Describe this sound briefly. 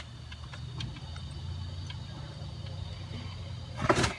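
Hand tools working on metal in an engine bay.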